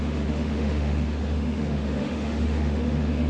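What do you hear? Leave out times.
Twin Mercury Verado 250 hp V8 outboard motors running steadily at trolling speed, a constant low drone with a steady hiss over it.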